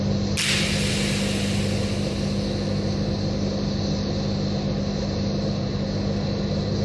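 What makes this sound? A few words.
hum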